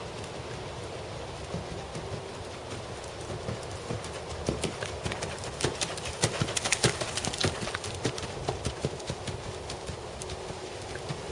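Hoofbeats of a Percheron/Thoroughbred gelding trotting on a sandy gravel arena: a continuous run of crisp clip-clop strikes that grows louder in the middle as the horse passes close, then fades again.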